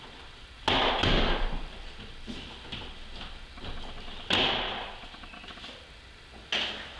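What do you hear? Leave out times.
Plastic housing of a mini split indoor wall unit knocking and clunking against its wall mounting bracket and the wall as it is hung and pushed onto the bracket's clips: a series of separate thumps, about eight in all.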